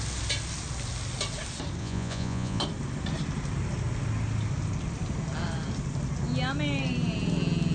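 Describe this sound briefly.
Metal spatula scraping and clanking against a carbon-steel wok as pad thai noodles are stir-fried, with steady sizzling of oil.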